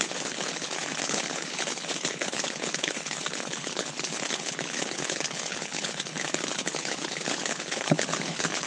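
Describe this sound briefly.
Rain falling on a tent's fabric roof: a steady, dense hiss of drops.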